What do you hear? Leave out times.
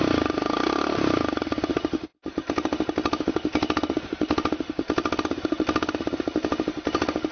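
Bajaj Pulsar 150's single-cylinder engine running through a beer can wired over its silencer tip, a rapid pulsing exhaust note blipped several times.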